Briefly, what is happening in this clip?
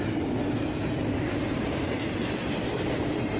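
Double-stack container cars of a freight train rolling past at close range: a loud, steady rumble and clatter of steel wheels on the rails.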